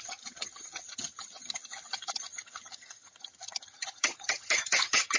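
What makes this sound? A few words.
stirring stick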